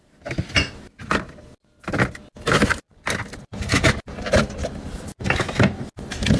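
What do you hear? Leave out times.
Plastic food packaging crinkling and rustling as it is handled, mixed with sharp clicks and knocks of packages and clear plastic bins being set down on fridge shelves. The sounds come in many short bursts with brief pauses between them.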